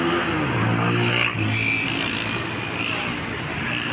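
Busy street traffic: motor vehicle engines running past over a steady wash of road noise.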